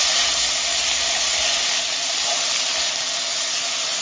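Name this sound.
frying meat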